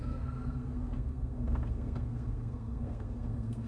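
Steady low road and engine rumble inside the cabin of a large truck on the move.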